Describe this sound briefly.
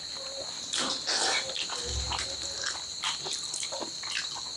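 Close-up eating by hand: wet mouth smacks and chewing, with soft clicks and squelches of fingers mixing rice and dal on steel plates, in short irregular bursts.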